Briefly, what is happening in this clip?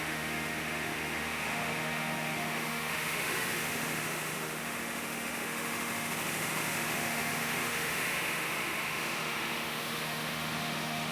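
MWM diesel generator-set engine running at a steady speed, with no audible change in note.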